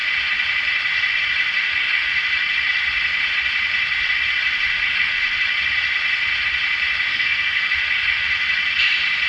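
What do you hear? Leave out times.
Onboard sound decoder of a Viessmann 2680 Unimog model playing a steady diesel engine idle through its small built-in speaker, thin with little bass.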